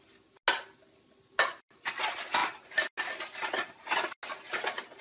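Small cups knocked down twice onto a hardwood floor with sharp taps, then slid and shuffled around in a quick run of clattering and scraping.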